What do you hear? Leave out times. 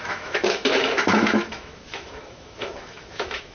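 Rifle gunfire from a Sig 556 in 5.56 mm.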